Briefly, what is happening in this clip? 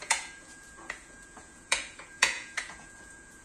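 Plastic rolling pin knocking and clacking against a plastic cutting board as a ball of dough is rolled out into a thin round.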